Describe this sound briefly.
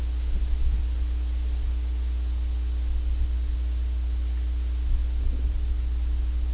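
Wind buffeting an outdoor microphone.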